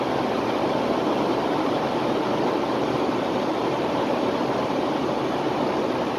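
Steady, even rushing noise of an indoor shooting range's ventilation, with no shots fired.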